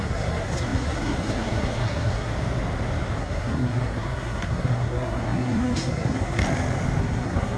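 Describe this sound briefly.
Steady low rumbling outdoor background noise, with a few faint clicks.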